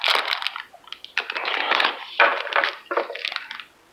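Foil wrapper of an Upper Deck MVP hockey card pack crinkling in four or five short crackly bursts as hands grip and twist it, working at a stubborn pack that won't tear open easily.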